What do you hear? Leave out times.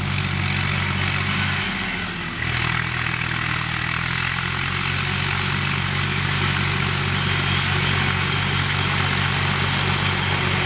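Farm tractor engine running steadily as it mows grass.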